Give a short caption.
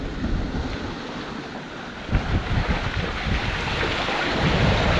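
Wind buffeting a mountain bike's handlebar camera microphone over the rumble and rattle of the tyres on a rough track.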